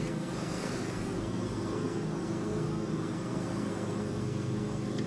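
A steady, even mechanical hum with several pitched tones runs throughout. About half a second in there is a brief rustle, and near the end a faint snip of small scissors cutting a thin clear cast-resin sheet.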